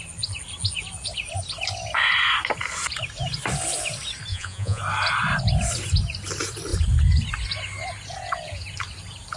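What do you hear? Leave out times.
Birds calling and chirping, with a steady run of short, low, repeated call notes and a few louder higher calls.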